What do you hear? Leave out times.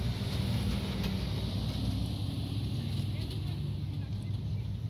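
Road traffic passing on a busy street, a steady low rumble with vehicles swelling past.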